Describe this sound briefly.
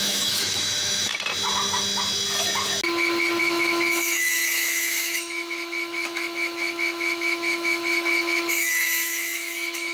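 Woodworking machines in turn: a benchtop mortising machine running and boring into hardwood.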